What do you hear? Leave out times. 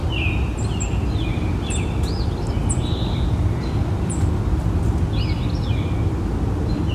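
Small birds chirping repeatedly in short notes over a steady low background rumble.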